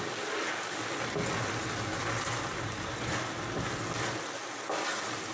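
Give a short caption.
Bulgur mixed with vegetable and tomato sauce sizzling steadily in a frying pan as it is stirred with a spatula.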